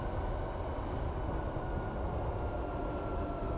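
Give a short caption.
LiveWire One electric motorcycle on the move: wind rushing over the mounted microphone.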